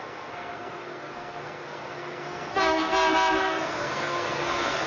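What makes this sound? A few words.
freight train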